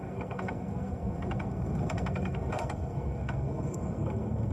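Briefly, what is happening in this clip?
Vehicle engine running while driving, its pitch rising and falling, with scattered clicks and rattles.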